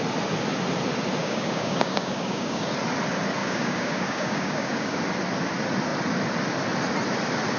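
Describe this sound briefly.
Ocean surf washing up the beach, a steady rush of breaking waves and foaming water.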